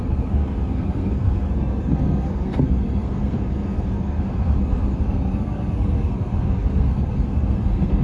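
Steady low rumble of road and wind noise from a car driving along a snow-covered highway in a blizzard, with two brief knocks, one about two seconds in and one near the end.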